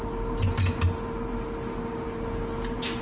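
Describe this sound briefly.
Kitchen clatter: a few clinks and knocks of pots, pans and dishes being handled.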